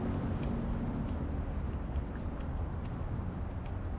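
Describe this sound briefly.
Steady rumble of city road traffic.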